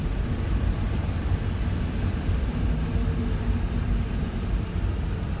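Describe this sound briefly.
Inside a moving car on a wet, slushy road: a steady low rumble of tyres and engine, with scattered sharp ticks.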